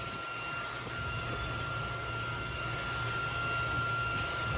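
Electric anchor windlass motor running with a steady high whine as it hauls in the anchor line, over the low drone of the boat's engines running in gear.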